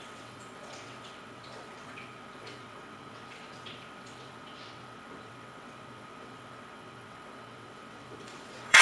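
A person chugging a can of beer: faint gulps over a quiet room, then near the end a sudden loud burst of noise that fades within about a second as the chug finishes.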